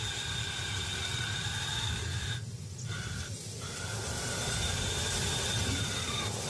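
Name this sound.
ambience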